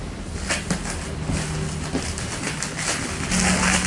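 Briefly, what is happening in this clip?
Bubble wrap being pulled open from a parcel by hand: scattered crackles and clicks of plastic.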